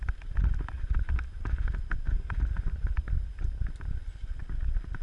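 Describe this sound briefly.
Wind rushing over the microphone during a fast ride over rough ground, with many irregular knocks and rattles.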